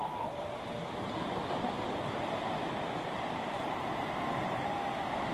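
Small waves washing onto a sandy beach, a steady even rush of surf.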